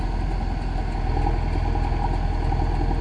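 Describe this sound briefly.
Heavy diesel engine running steadily.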